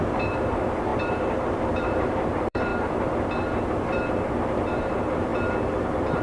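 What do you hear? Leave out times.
Steam-hauled passenger train pulling away from a station.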